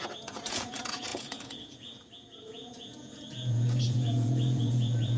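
A few light clicks and taps come about half a second in, then a loud steady low hum starts about three and a half seconds in. Faint bird chirps repeat in the background throughout.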